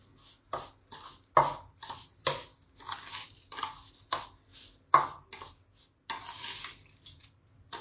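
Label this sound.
spoon stirring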